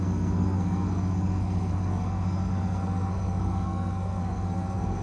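Nordhavn 43 trawler's diesel engine running steadily under way, a low even drone heard from inside the pilothouse.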